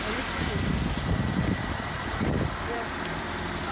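Car engine running at idle, just brought back to life by a jump start from a portable jump pack after the battery went flat. Faint voices over it.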